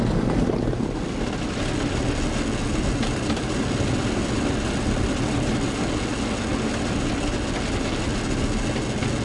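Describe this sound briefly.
Small chain-and-paddle elevator running steadily, its chain and paddles dragging wet chicken manure up the steel trough.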